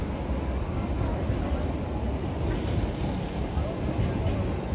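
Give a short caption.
Street traffic with a motor vehicle's engine running close by, a steady low rumble, under the voices of passersby.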